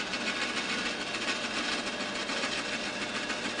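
Band saw running steadily as its blade cuts through a small strip of hardwood, trimming away the waste left after a cross cut.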